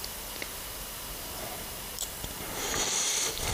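Mostly near silence: faint room tone with a few soft clicks, then a brief breathy hiss about three seconds in.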